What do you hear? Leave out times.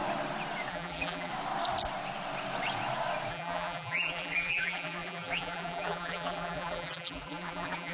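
Scattered bird chirps over a steady background hiss of wild ambience.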